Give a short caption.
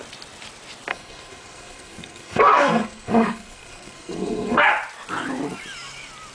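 Two dogs, a golden retriever and a brindle puppy, squabbling over a toy.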